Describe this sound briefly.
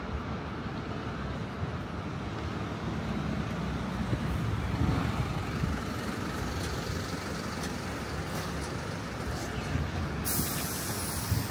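Steady rumble of city traffic and passing vehicles.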